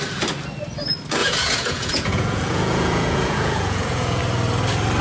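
A motor vehicle's engine running close by, its pitch rising and then falling over a few seconds, after a single knock about a second in.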